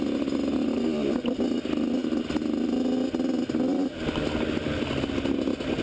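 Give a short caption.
Yamaha YZ85 two-stroke dirt bike engine running under the rider, its pitch rising and falling again and again as the throttle is worked and the gears are shifted on a muddy trail.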